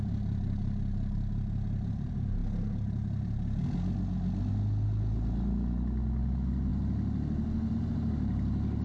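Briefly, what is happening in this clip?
Straight-piped 6.7 Cummins diesel inline-six, heard right beside its 5-inch exhaust tip as the truck pulls away and accelerates, the exhaust note rising and falling with the throttle.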